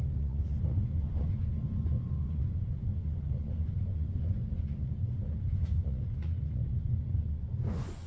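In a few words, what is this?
train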